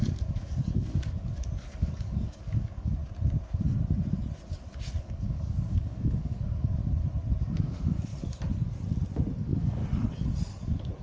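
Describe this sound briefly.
Continuous low, fluctuating rumble of air buffeting the microphone, with a faint steady hum underneath and a few light clicks.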